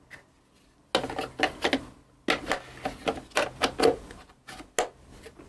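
Hard plastic parts of a Bosch bagless vacuum cleaner being fitted together by hand: irregular clicks and rattles as the cone filter goes into the dust container, then a sharp snap about five seconds in as it latches shut.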